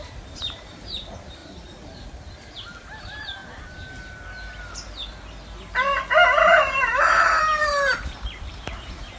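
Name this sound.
rooster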